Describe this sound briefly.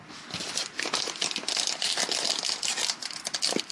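A 2020 Panini Mosaic Football card-pack wrapper torn open and crinkled by hand.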